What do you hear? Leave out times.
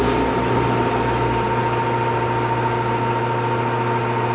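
Metal lathe running with a car flywheel spinning in its chuck for refacing.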